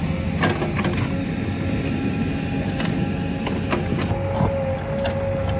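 JCB backhoe loader's diesel engine running steadily with a constant high whine, while sharp knocks and clatters come every second or so, the loudest about five and a half seconds in.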